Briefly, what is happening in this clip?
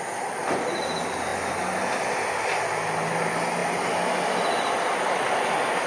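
Distant roar of an FDA Embraer regional jet's engines climbing out after takeoff: a steady, rushing noise that grows slightly louder.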